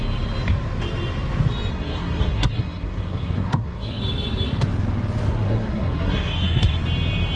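Sharp chops of a large curved knife cutting into palmyra palm fruits on a wooden block, about one a second, over steady street traffic with repeated short, high-pitched horn toots.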